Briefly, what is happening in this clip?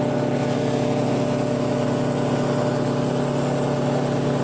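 Engine of a Reinell 200 LSE runabout running steadily at high revs under way, with water and hull noise.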